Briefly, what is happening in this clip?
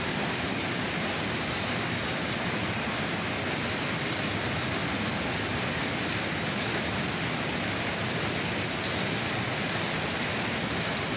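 Jute mill processing machines running together: a loud, steady, unbroken mechanical din as raw jute is fed through the rollers.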